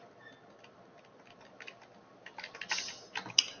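Computer keyboard typing: a run of quick key clicks, few and faint in the first half and coming thick and fast in the second half.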